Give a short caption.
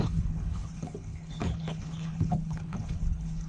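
Steady low hum of a bow-mounted electric trolling motor, with scattered small knocks and splashes of water against the boat's hull.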